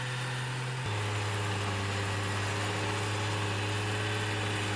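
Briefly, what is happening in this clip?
Komatsu D51 bulldozer's diesel engine running.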